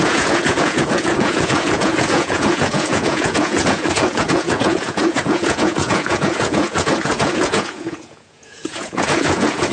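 Passion fruit pulp and seeds shaken hard in a lidded plastic jar, used as an improvised blender to work the pulp off the seeds: a fast, continuous rattle. It stops for about a second around eight seconds in, then starts again.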